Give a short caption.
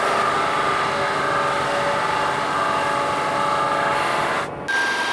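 A few light knocks of wood being set down.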